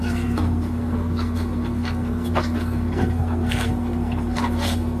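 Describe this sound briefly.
Eating by hand at a table: soft chewing with scattered small clicks and taps of fingers and food on plates and wood, over a steady low hum.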